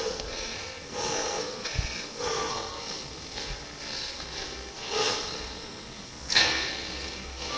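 A man's heavy breathing while lifting dumbbells: short, forceful breaths every second or two, a sharper one later on, with a couple of dull low knocks.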